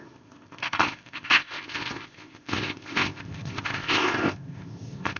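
Wooden bread peel scraping across the floor of a cob oven in a series of short strokes as it is slid under the loaves, with a couple of light knocks near the end.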